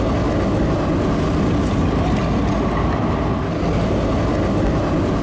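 Tram running along the track: a steady loud rolling rumble with a faint steady whine.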